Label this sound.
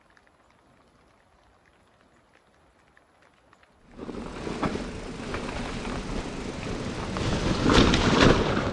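mountain bike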